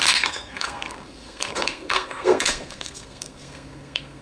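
Foil seal being peeled off the plastic half of a Kinder Joy egg, crinkling and tearing in short bursts: a cluster near the start, more around the middle and one near the end.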